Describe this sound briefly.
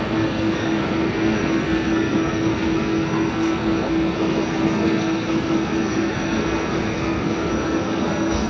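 GE90 jet engines of a Boeing 777-200LR landing and rolling out: a steady jet engine drone with a constant hum and a high whine.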